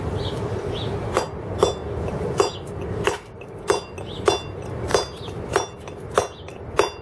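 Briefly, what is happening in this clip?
Round wooden carver's mallet driving a steel chisel into a block of stone.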